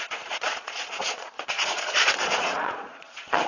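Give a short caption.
Sandpaper rubbed by hand along plywood edges in scraping strokes, with a few sharp wooden knocks.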